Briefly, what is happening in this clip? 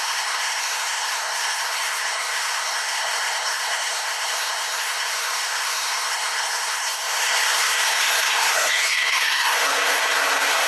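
Metal lathe running with a steady gear whine while turning a steel bar with a tool bit.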